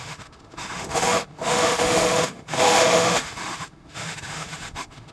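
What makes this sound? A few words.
hedge trimmer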